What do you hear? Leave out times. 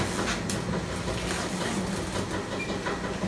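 Sani-Tech 20 HP auger compactor running, its screw auger turning through cardboard in the hopper: a steady mechanical hum and rumble with scattered sharp cracks as the cardboard is crushed.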